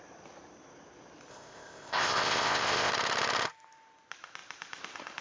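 Airsoft gun fired on full auto in a loud burst of rapid, even clicks lasting about a second and a half. About a second later comes a fainter run of rapid clicks, further airsoft fire from farther off.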